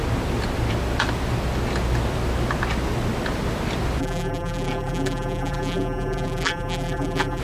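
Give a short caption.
Scattered small, sharp clicks and taps of a screwdriver and small screws being worked into a Shimano Corsair 400 baitcasting reel's side plate.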